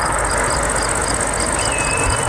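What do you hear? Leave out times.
Meadow insects chirping in the grass.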